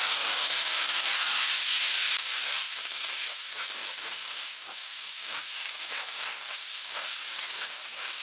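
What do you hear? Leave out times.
Compressed-air blow gun blowing water off a wet car's bodywork.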